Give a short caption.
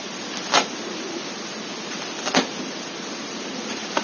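A cat's claws catching and tearing at a wall-hung pile carpet as it sharpens them.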